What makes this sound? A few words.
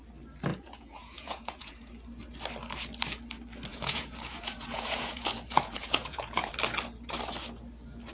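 food packaging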